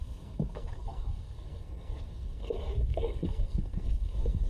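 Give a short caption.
Low rumble and knocks from handling on a boat deck.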